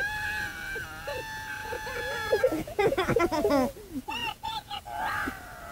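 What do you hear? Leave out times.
A child's voice, made high and squeaky by a phone app's voice effect, played back through the phone's speaker. It gives a long held, wavering squeal.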